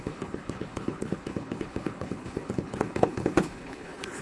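Rapid tapping, about eight taps a second, growing louder and ending in a few sharper knocks just before 3.5 seconds in, followed by faint hiss.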